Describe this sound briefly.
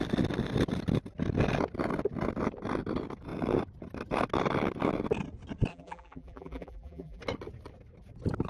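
Hand tools cutting wood: a chisel paring end grain with scattered clicks and short scrapes.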